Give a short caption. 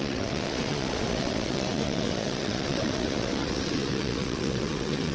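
Mountain stream water rushing steadily, with a deep rumble.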